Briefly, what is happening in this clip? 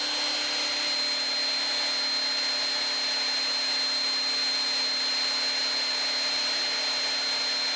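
Homemade CNC router milling a round pocket in wood. The router spindle runs with a steady high whine over a wash of cutting noise.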